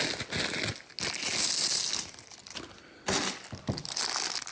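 Clear plastic bank bag of 50p coins crinkling as it is handled, loudest for about a second starting a second in, then rustling again after a short pause, with the coins shifting inside.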